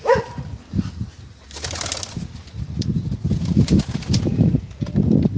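A flock of Old Polish (staropolski) and Rzeszów fancy pigeons cooing in low, repeated throaty pulses that grow busier in the second half, with a brief rustle of wings about one and a half seconds in.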